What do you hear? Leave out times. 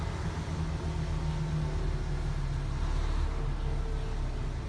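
Scania N230UD bus engine running steadily under way.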